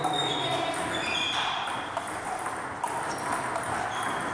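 Table tennis balls clicking rapidly off bats and tables, from several rallies going on at once, in a gym hall.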